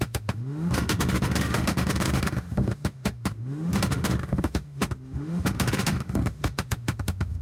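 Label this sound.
car engine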